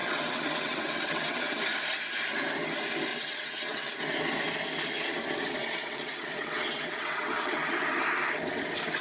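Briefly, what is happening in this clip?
A hydro jetter's high-pressure water jet blasting through a clogged drain line, water rushing and spraying as it flushes out a blockage of food waste and roots, over the steady running of the jetter's engine.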